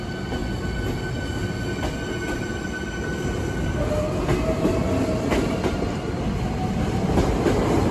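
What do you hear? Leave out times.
Hankyu 8300 series electric train pulling away from a station platform.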